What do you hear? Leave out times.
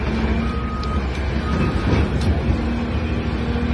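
Large tracked excavator's diesel engine running under load as its bucket scrapes and pushes broken concrete rubble.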